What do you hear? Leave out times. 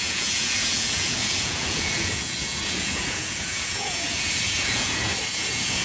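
Covered hopper cars of a long freight train rolling past at close range: steel wheels running on the rail give a steady, unbroken rumble and rattle, with a high metallic hiss from the wheels.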